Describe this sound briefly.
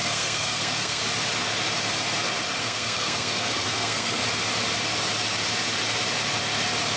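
Belt grinder running, grinding a forged steel axe head on its abrasive belt: a steady whir and hiss, with a couple of brief dips in level.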